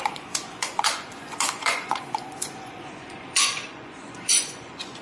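Steel spoon clinking against a stainless-steel mixer-grinder jar while stirring watermelon juice: quick, irregular clinks for about three seconds, then two louder knocks.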